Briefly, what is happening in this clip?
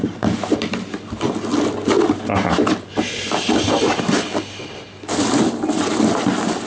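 A cardboard parcel being opened by hand: a small knife scraping along the packing tape, tape peeling off the cardboard and the flaps being handled, with scrapes and clicks throughout.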